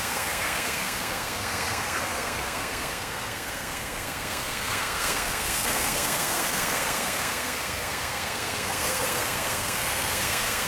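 Small surf breaking and washing up a sandy beach in a steady wash, with a low rumble of wind on the microphone.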